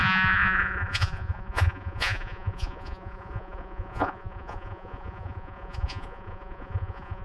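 The fading blast of a Werndl rifle's black-powder 11.15x58R shot, fired a moment before, dies away over the first second. Then a string of sharp metallic clicks and clacks, about six between one and four and a half seconds in and a few faint ones later, as the rifle's rotating breechblock is worked and a fresh cartridge is loaded.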